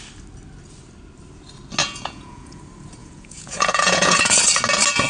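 Metal clanking of a propeller shaft's universal joint and yoke being handled and worked apart. There is one sharp click about one and a half seconds in. From about three and a half seconds in comes a dense rattle of metal-on-metal knocks with ringing.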